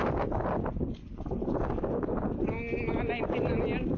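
Wind buffeting a handheld phone's microphone while walking, with footsteps on paving. A brief wavering pitched sound comes in about three seconds in.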